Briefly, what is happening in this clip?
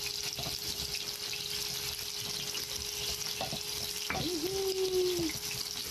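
Hot oil sizzling steadily as small balls of food deep-fry in a pan, with a faint steady hum underneath and a few scattered clicks.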